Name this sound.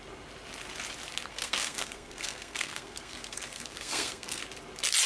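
plastic packaging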